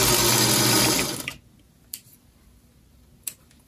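Singer electric sewing machine running steadily as a seam is stitched, stopping about one and a half seconds in. A couple of faint clicks follow as the fabric is handled.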